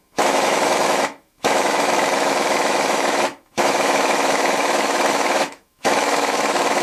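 Pneumatic impact wrench hammering in about five trigger bursts of one to two seconds each, driving a crank pulley puller to pull the crankshaft pulley off a GM Gen 4 LS V8.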